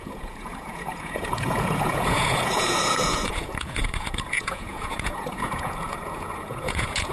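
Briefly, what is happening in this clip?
Scuba diver breathing through a regulator underwater.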